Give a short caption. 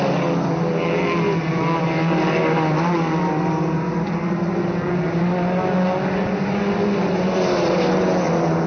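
Engines of several 1600 cc-class autocross cars running hard together in one continuous, overlapping drone, their pitch wavering up and down as the drivers accelerate and lift around the oval.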